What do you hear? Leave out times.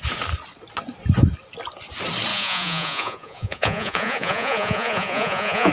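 Steady high-pitched insect buzz.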